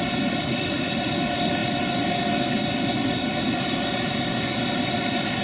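Steady mechanical drone: a low rumble overlaid with a set of steady, unchanging tones, like running machinery.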